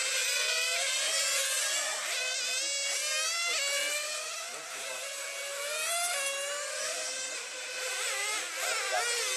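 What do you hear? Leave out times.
Several radio-controlled race cars' small nitro engines screaming at high revs, their overlapping high-pitched notes constantly rising and falling as the cars accelerate and brake around the track.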